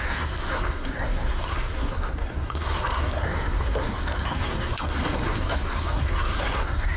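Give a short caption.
Wind rumbling on the microphone over water lapping against shore rocks.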